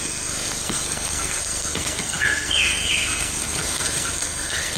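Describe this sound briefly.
Rainforest birds whistling: a few clear whistled notes.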